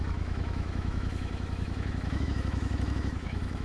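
The rider's own motorcycle engine running at low revs as the bike rolls slowly, a loud, steady low throb that neither rises nor falls.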